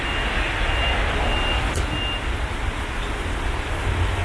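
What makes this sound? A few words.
reversing alarm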